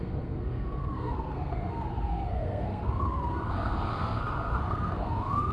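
Emergency vehicle siren wailing, starting about half a second in, its pitch sweeping down and up, over a steady low rumble of city street traffic.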